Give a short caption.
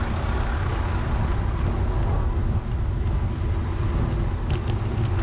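Steady wind rumble on the microphone and road noise from a camera riding along on a moving bicycle.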